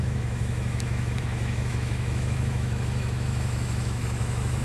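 Steady low engine hum, even and unchanging, like a vehicle idling.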